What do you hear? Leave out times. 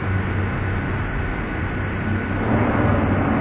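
Steady low hum and room noise from the recording, with faint voices in the background.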